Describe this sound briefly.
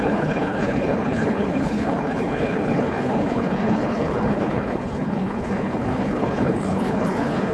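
Electric metro train running into an underground station and slowing, with a rumble of wheels on rail and steady whining tones from its motors that fade out as it slows.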